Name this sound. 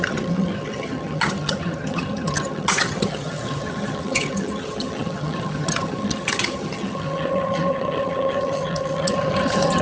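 pouring powder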